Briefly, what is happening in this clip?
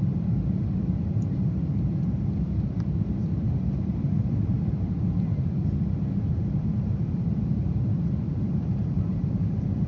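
Cabin noise of an Embraer 190 in flight after takeoff: the steady low rush of its two General Electric CF34-10E turbofan engines and the air over the fuselage, heard from a window seat, with a few faint steady hums above it.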